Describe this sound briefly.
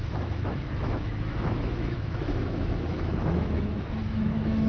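Bajaj Pulsar 180's single-cylinder engine running steadily at low speed in a low gear, with road and wind noise on the microphone.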